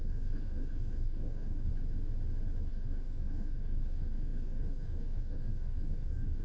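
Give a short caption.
Nuclear reactor ambience.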